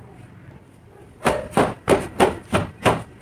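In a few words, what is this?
cloth wiping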